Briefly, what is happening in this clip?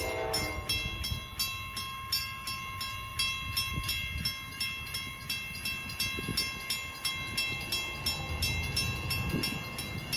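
Amtrak ACS-64 electric locomotive sounding its horn as it approaches and passes through a grade crossing.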